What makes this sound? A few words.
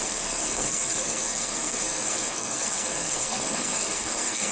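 ladle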